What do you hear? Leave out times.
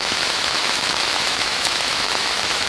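Water splashing from a watering can's rose onto soil and seedlings.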